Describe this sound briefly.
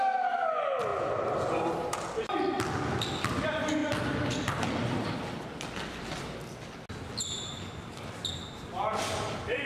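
Live basketball game sound in a gym: a basketball bouncing on the hardwood court, with players' indistinct voices calling out and echoing in the hall.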